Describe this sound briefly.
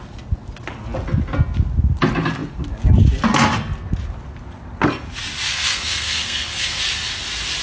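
A paddle stirs a basket of boiled crawfish with clattering knocks.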